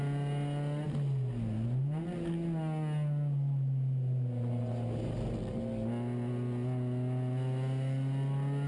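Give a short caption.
In-car sound of a Chevy race car's four-cylinder engine under hard acceleration. The engine note climbs steadily and drops sharply several times at gear changes and lifts for corners.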